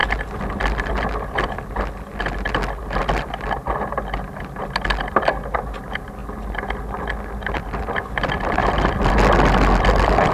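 Loaded touring bicycle rolling over a rough dirt trail, its frame and luggage rattling and clicking with every bump over a steady low rumble of tyres and wind. The noise grows louder near the end.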